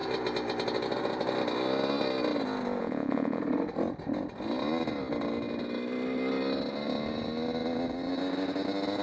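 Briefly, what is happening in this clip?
1997 Yamaha YZ125 125cc two-stroke single engine being ridden gently.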